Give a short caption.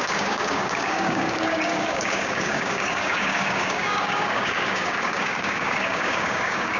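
Spectators clapping after a goal, with a few voices calling out.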